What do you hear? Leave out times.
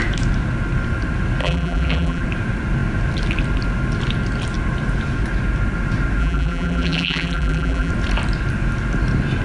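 Thick tomato sauce being spooned over chicken and vegetables in a glass baking dish: scattered soft wet plops and light spoon taps.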